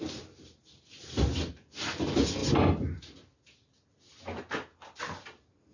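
A plasterboard sheet being pressed and shifted against a brick wall: a few short scraping and knocking bursts, the loudest a bump about two and a half seconds in.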